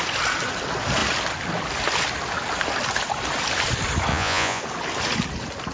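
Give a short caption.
Floodwater splashing and sloshing around rescuers wading with an inflatable raft, in irregular splashes over a steady wash of water, with some wind noise on the microphone.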